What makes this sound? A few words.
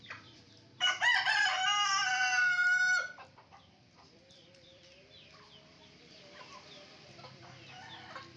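rooster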